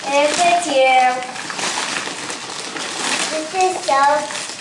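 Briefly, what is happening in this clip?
A young girl's high-pitched voice in four short spells of wordless vocal sounds, over the crinkle and rustle of gift wrapping as she pulls a present out of its bag.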